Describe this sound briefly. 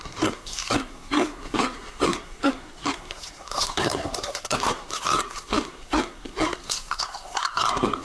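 Hard clear ice being bitten and chewed.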